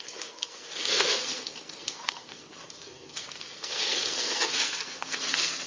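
Dry leaf litter crunching and rustling under walking macaques, in two longer bouts, about a second in and from about four seconds in, with a few sharp crackles between.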